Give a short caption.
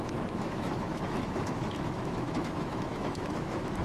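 Heavy rain mixed with pea-size hail falling on a lawn: a steady dense hiss peppered with many tiny sharp impacts.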